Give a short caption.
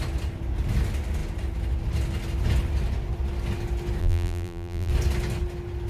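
Inside a VDL Citea XLE-145 city bus on the move, with its 8.7-litre Iveco Cursor 9 diesel engine and ZF Ecolife automatic gearbox: a low running rumble under a steady drivetrain whine that wavers and dips briefly, with a few knocks and rattles.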